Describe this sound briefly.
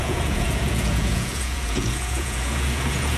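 Small crawler bulldozer's diesel engine running steadily as it pushes a load of wet mud with its blade.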